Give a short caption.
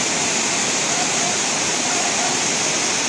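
Waterfall cascading over rock ledges into a rocky stream: a steady, unbroken rush of falling water.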